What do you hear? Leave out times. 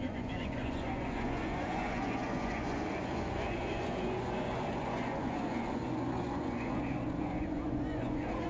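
A pack of late model stock cars racing on a paved oval, many V8 engines running together. Their pitch rises and falls in repeated swells as the cars accelerate down the straights and lift for the turns.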